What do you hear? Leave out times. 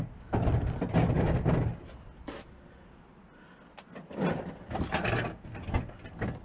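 A heavy metal commercial freezer cabinet knocking, bumping and scraping as it is shoved against and into a vehicle's cargo opening. The noise comes in bouts of clustered knocks and scrapes.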